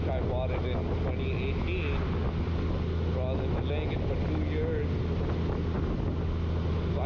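Honda Gold Wing Tour's flat-six engine cruising at a steady speed, a constant low drone mixed with road and wind noise on the microphone. A voice comes through faintly at times over it.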